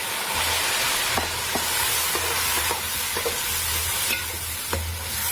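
Masala-marinated potato strips sizzling steadily in hot oil in an aluminium karahi as they are stirred with a slotted metal spoon, which knocks against the pan a few times.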